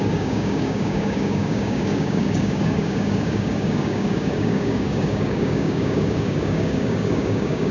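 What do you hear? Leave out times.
Steady mechanical hum and background noise, like a running fan or appliance.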